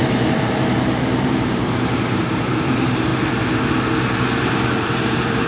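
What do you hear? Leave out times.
Claas Lexion 560 combine harvester running under load while harvesting barley: a steady engine drone mixed with the whirr of the threshing machinery.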